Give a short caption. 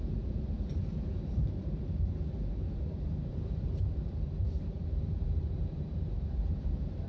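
Steady low rumble of an airliner's engines and rolling gear, heard inside the passenger cabin as it taxis after landing, with a few faint clicks.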